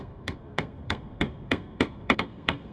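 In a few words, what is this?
hammer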